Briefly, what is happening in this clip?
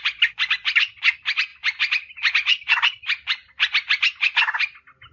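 Yellow-vented bulbul (trucukan) calls: a rapid, almost unbroken run of short chattering notes, with a few brief pauses.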